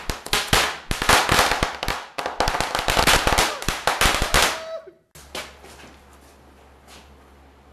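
A string of small firecrackers going off in a rapid, irregular crackle of sharp bangs for about five seconds, then stopping.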